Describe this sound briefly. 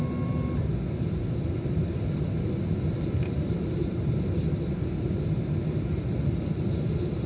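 Airbus A330-300 cabin noise on approach: a steady rush of airflow and its Rolls-Royce Trent 700 engines.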